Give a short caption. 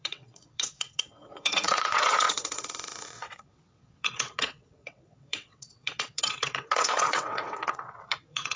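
Glass marbles rolling and clattering down a wooden HABA marble run in repeated bursts of quick clicks against the wooden blocks.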